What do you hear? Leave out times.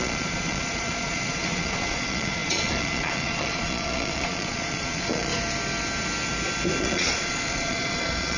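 Cooling fan of an ABB ACS variable-frequency drive spinning up at power-on.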